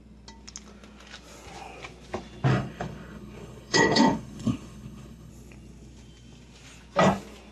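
Stainless steel pot clattering down onto a gas stove's grate, the loudest clank about four seconds in with a short metallic ring. Lighter knocks come before it, and another clunk comes near the end.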